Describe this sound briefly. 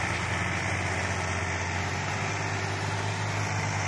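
Diesel tractor engines running steadily, the Eicher 485's three-cylinder diesel and a front-loader tractor working together to free a trolley stuck in sand.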